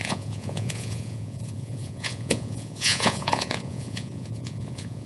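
Printed photographs handled and shuffled in the hands: faint paper rustling and light ticks, with a louder rustle about three seconds in.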